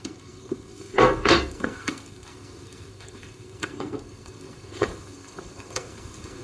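A frying pan and a china plate held together are flipped over and set down on a wooden chopping board, with two loud knocks about a second in and a few light taps and clinks after.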